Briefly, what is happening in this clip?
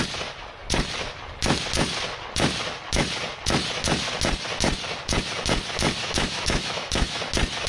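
Pistol gunshots, about thirty sharp cracks each with a short ringing tail, fired singly at uneven intervals and sometimes in quick succession.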